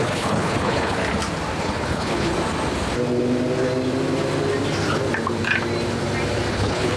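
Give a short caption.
Roadside street ambience: steady traffic noise with people talking in the background.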